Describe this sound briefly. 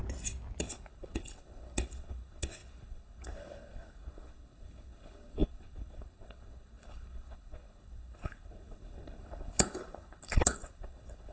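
Close-up eating sounds of Maggi instant noodles: wet chewing and mouth clicks, with a fork scraping and clinking on the plate.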